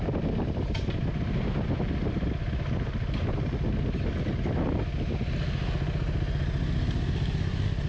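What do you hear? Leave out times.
KTM 390 Adventure's single-cylinder engine running as the motorcycle rides along, with heavy wind noise on the microphone.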